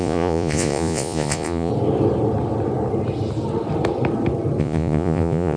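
Learjet business jet passing high overhead: a steady low rumble, with scattered faint clicks.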